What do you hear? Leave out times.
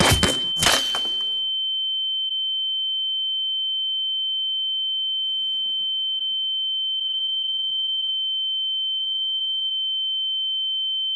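Steady high-pitched ringing tone, the sound-design ear ringing that follows a gunshot.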